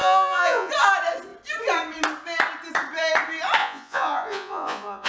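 Hand clapping in a quick run, about three claps a second, starting about one and a half seconds in, over raised voices.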